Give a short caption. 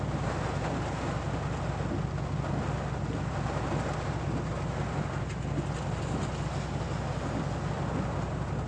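Thunderstorm rain and wind beating on a pickup truck, heard from inside the cab as a steady, even wash of noise over a low hum.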